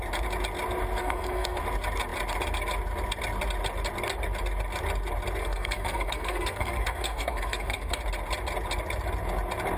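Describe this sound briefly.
Class 3 off-road race truck driving on a dirt road, heard from inside the cab: its engine runs steadily under a constant rattle and knocking of the chassis and road noise.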